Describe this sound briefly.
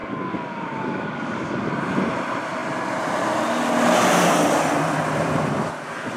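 Emergency vehicle sirens, heard in turn: a siren winding down.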